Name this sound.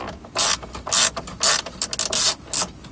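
ratchet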